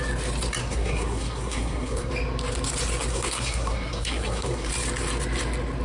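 Paper banknotes being handled: light rustles and scattered small clicks as bills are picked up and moved, over a steady low background hum.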